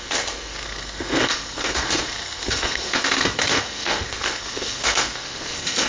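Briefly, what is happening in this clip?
Footsteps on a wooden floor: irregular clicks and knocks, some with a short creak.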